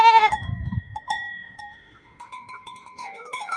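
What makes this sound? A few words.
goat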